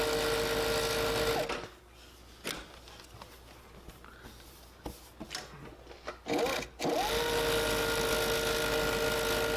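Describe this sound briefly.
Juki MF-7523 three-needle coverstitch sewing machine stitching at slow speed, its brushless motor whining up to a steady pitch.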